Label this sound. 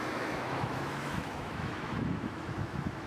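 siren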